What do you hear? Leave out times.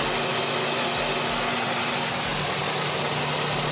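Viking Spa Legend 2 hot tub running with its jets on: a steady rush of churning water and air over the hum of its 5 hp pump motor.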